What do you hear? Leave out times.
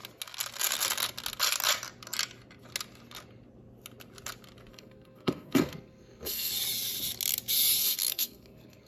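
Small plastic toys being handled: miniature gumball machines and a toy vending machine with little capsules.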